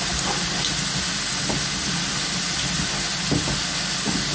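Potato and carrot sticks frying in hot olive oil in a wok: a steady sizzle with a few faint crackles.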